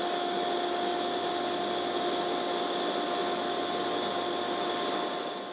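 Steady machinery and ventilation noise of a denim finishing workshop: an even rushing hiss with a few constant humming tones.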